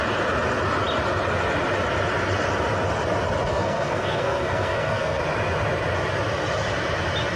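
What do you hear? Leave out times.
Boeing 737-800's CFM56-7B turbofan engines at low power as the airliner taxis on the runway: a steady, even rush of jet noise.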